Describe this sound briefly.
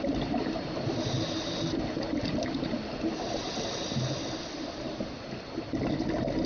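Scuba diver breathing through a regulator, heard underwater.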